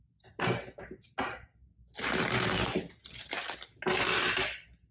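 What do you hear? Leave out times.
A deck of tarot cards being shuffled by hand.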